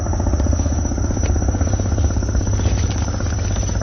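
Insects shrilling in a steady outdoor chorus: one continuous high tone, with a rapid, dense pulsing lower down and a few sharp clicks.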